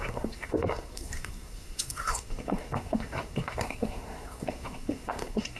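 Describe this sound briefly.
Close-miked chewing and eating of a strawberry crepe cake: wet, smacking mouth sounds from the soft crepe layers, cream and strawberries, with many small, sharp clicks.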